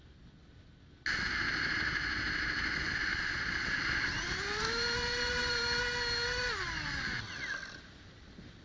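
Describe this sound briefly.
FPV quadcopter motors and propellers spinning up on the ground.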